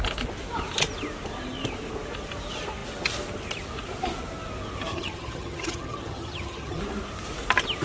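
Scattered knocks and scrapes of earth and stones as a pit in dry soil is dug out by hand, the loudest knocks about a second in and near the end. Faint bird calls sound behind.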